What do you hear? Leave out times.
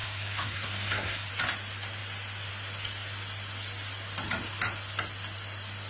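Frying-pan sizzle as undrained rigatoni, wet with cooking water, are dropped into rendered guanciale fat, a steady hiss. A few light clicks and knocks of the wire mesh skimmer against the pot and pan.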